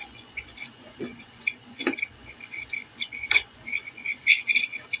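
Light metallic clicks and taps as the 80cc big-bore cylinder of a GY6 scooter engine is worked over its studs and cam chain, with two dull knocks in the first half. The clicks come quicker and busier in the second half, over a steady high hiss.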